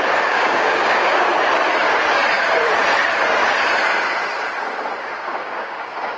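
Passenger train with coaches running through the station at speed: a loud, steady rush of steel wheels on rail as the coaches pass, fading away from about four seconds in, with a few sharp clicks near the end as the last wheels go by.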